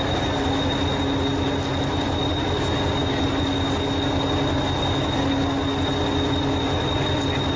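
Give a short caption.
Class 201 'Hastings' diesel-electric multiple unit idling at a platform.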